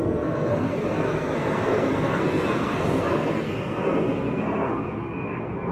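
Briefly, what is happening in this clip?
Twin-engine jet airliner passing overhead.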